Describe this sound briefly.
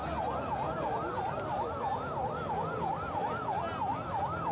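Sirens sounding continuously: a rapid yelping warble, with a slower wail that rises and falls over it now and then, against the general noise of a large crowd.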